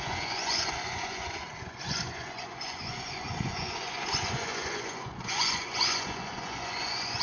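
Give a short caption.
Electric 1/10-scale RC drift car's motor whining, its pitch rising and falling over and over with the throttle as the car drifts through figure eights.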